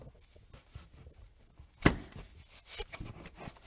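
A rag wiping spilled gear oil off a manual transmission case: faint rubbing and small scattered clicks, with one sharp knock about two seconds in and a lighter one a second later.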